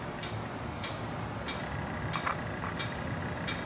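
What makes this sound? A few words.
ticking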